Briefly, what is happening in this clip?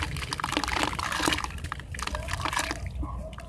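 Hands crumbling a soft sand-cement block into a bowl of water and squeezing the wet paste: wet sloshing and splashing with gritty crumbling, in irregular bursts.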